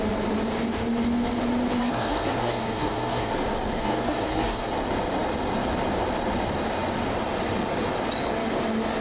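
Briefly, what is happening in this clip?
A Bakerloo line 1972 Stock tube train accelerating out of the platform.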